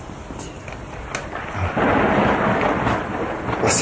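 A rushing, rumbling noise that grows louder about halfway through and eases near the end.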